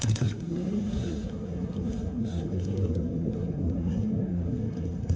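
A boat engine running with a steady hum over a low rumble; its pitch rises slightly about half a second in and then holds. A few short knocks come near the start.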